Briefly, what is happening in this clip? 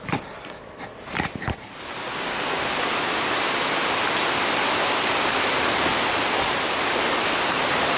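A few knocks.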